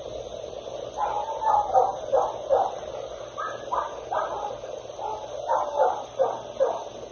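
A dog barking and yipping: short calls, each dropping in pitch, in quick runs of several at a time, starting about half a second in.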